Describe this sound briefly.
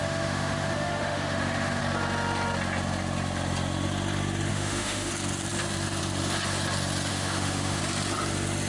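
Green Climber LV600 remote-controlled slope mower running steadily under load, its Kohler engine and forestry mulching head shredding dense brush.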